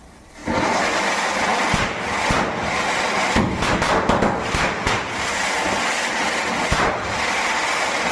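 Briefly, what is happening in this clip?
Burning pyrotechnics giving a loud steady hiss with dense crackling.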